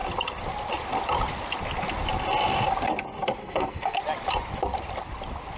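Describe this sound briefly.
Wind and water rush aboard a racing sailboat.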